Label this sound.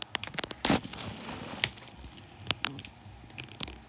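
knocking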